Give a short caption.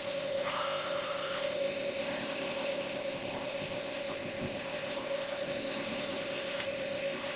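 Shop vacuum running steadily with a constant whine, its hose sucking caked grease and dirt off the top of an engine.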